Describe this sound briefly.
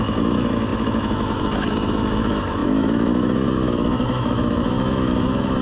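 KTM 300 two-stroke dirt bike engine running at low trail speed, heard close from a camera on the bike.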